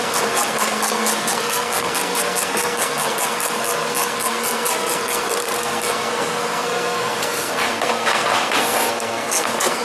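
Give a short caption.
Hand socket ratchet clicking in rapid runs as it turns the fender-liner fasteners at the wheel well.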